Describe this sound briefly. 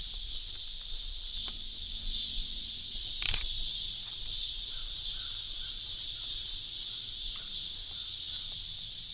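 A steady, high-pitched chorus of evening insects.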